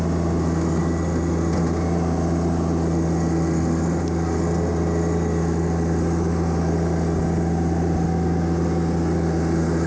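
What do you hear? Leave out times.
John Deere 1025R subcompact tractor's three-cylinder diesel engine running steadily at an unchanging speed while the tractor drives, heard loud and close from the driver's seat.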